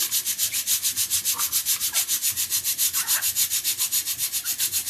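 A steady rhythmic swishing noise, about seven or eight pulses a second, with a few faint soft knocks as diced raw potato pieces are handled in a steel bowl.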